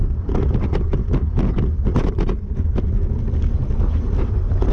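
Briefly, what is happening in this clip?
Wind buffeting a bike-mounted camera microphone over the rumble of knobby mountain bike tyres on loose rocky trail, with frequent sharp rattles and knocks as the bike clatters over stones.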